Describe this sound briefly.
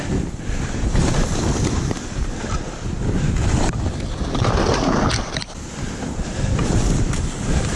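Skis swishing and scraping over snow on a fast downhill run, with wind buffeting the microphone.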